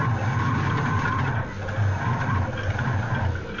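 Homemade six-axis CNC machine tool running a drill test: its stepper motors hum and whine as the axes move, the tone shifting every second or so.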